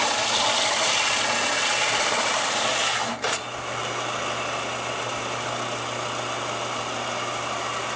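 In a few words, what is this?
belt sander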